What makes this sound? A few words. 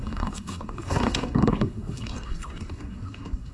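knocks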